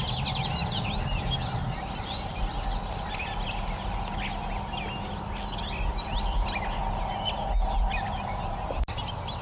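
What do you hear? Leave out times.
Songbirds chirping and singing steadily over a low background rumble.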